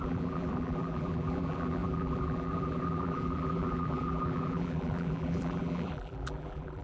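Overtone singing: a man's voice holds a low drone with a high, whistling overtone that wavers above it, over steady car road noise heard from inside the cabin. The note breaks off about six seconds in, and a new one starts a second later with a short downward slide.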